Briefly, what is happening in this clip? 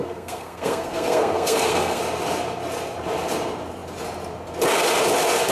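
Hand snips cutting sheet metal.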